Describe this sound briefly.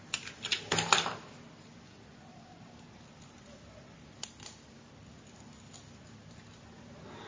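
Small metal tweezers clicking and scraping against a fan motor's sleeved leads and stator windings in scattered, irregular taps.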